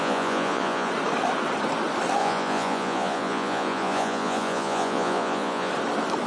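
Small waves lapping against an inflatable paddleboard on calm sea: a steady, even rippling.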